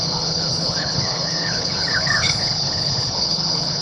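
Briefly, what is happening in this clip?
Steady high-pitched insect drone, with scattered short bird chirps.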